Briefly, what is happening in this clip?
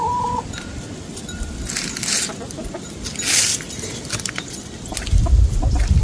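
Domestic hens clucking and calling.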